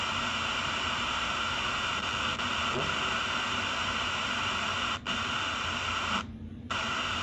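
Steady static hiss from the Legenda P-305T radio-cassette recorder's speaker, its radio tuned between stations with poor reception. The hiss cuts out briefly twice, the second time for about half a second.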